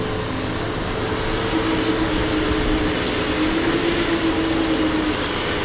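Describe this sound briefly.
Doosan DX225LC excavator's diesel engine and hydraulics working.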